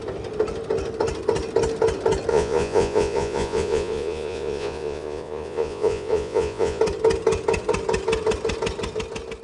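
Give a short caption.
Tractor's diesel engine running under way, heard from the driver's seat: a steady drone with a regular pulsing beat.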